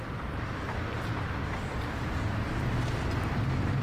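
Street traffic: a low, steady vehicle engine rumble that grows louder near the end.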